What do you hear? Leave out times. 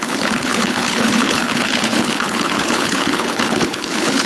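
High-powered countertop blender running steadily, churning ice into a thick chocolate shake.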